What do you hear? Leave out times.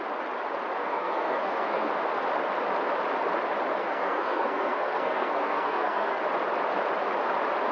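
Water flowing fast, a steady rushing hiss.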